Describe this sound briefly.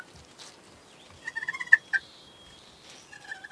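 Turkey call sounding hen-turkey yelps.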